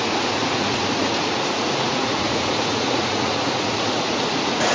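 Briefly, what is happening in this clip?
A small waterfall stream tumbling over rocks.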